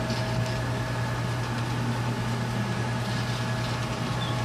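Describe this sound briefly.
Model coal train rolling past on the layout.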